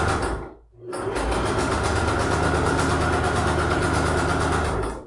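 Electric domestic sewing machine stitching a seam through layered fabric, running steadily. It stops briefly about a second in, starts again, and stops near the end.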